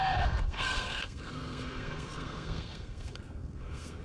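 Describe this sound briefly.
Small electric power tool motor running with a steady whine.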